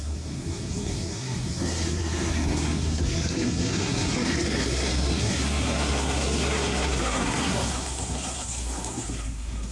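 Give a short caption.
Snowplow pickup truck driving past while plowing snow.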